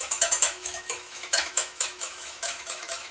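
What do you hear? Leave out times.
Wire whisk clinking against the sides of a stainless steel bowl in a quick, steady rhythm, beating egg and mustard while a thin stream of oil is trickled in to mount a mayonnaise-style emulsion.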